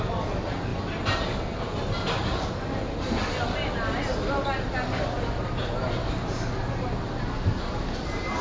瑞芳美食街, 龍興里, New Taipei City - In the food court
In the food court, Many vendors and snack bar
Sony PCM D50+ Soundman OKM II
Ruifang District, New Taipei City, Taiwan, 5 June 2012